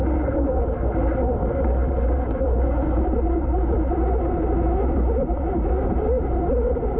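Sur Ron X electric dirt bike's motor and drivetrain whining, the pitch rising and falling as the speed changes, under a heavy rumble of wind on the microphone.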